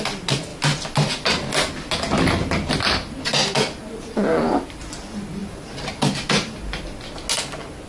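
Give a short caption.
Carrion crow pecking at food in a small plastic wheel feeder: a fast run of sharp beak taps and clicks.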